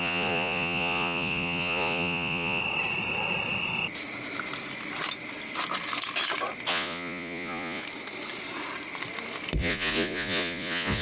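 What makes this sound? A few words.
insects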